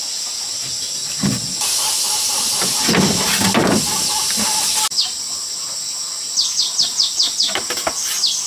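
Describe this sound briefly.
Bamboo poles and slats knocking and clattering as they are handled on a roof frame.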